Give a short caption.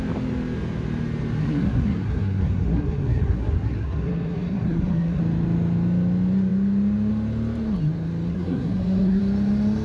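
Turbocharged BMW M50B30 inline-six in an E30, heard from inside the cabin, pulling up through the gears: the engine note rises.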